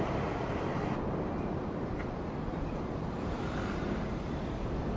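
Steady rushing outdoor noise of wind on the microphone and road traffic, with no distinct events; its hiss thins slightly about a second in.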